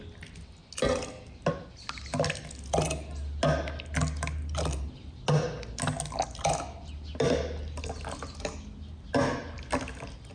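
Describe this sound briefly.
A scoop knocking and clinking against an enamel basin and the rim of a glass jar as pomegranate seeds and juice are ladled into the jar. The knocks come irregularly, about ten of them, with wet pouring and dripping between.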